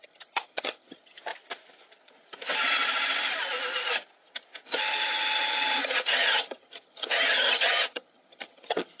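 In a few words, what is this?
drill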